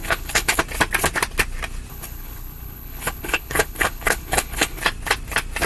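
A deck of tarot cards shuffled overhand, a quick run of card slaps at about five or six a second that stops for about a second some two seconds in, then picks up again.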